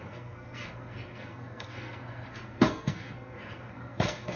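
Instant Pot pressure-cooker lid being lifted off and set aside. There is a sharp clunk about three seconds in, a lighter one just after, and a few quicker knocks near the end, over a steady low hum.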